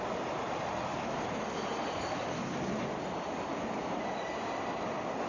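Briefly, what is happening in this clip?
Electric commuter train running along the tracks.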